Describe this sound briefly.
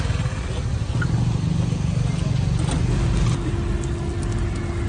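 Street traffic: motorbike and car engines running, with a few sharp clicks.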